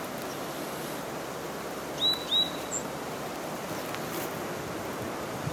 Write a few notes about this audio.
field recording in the forest behind the Hiukkavaara school, in collaboration with Hiukkavaaran koulu